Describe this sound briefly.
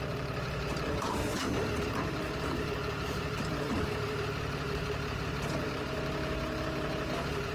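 Tow truck's engine running steadily at low revs, with a few sharp knocks.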